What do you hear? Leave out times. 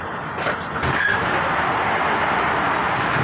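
Tram standing at a stop, a steady hum and hiss with cars passing outside.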